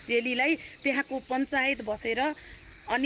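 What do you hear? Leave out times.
A woman speaking, over a steady high-pitched drone of insects.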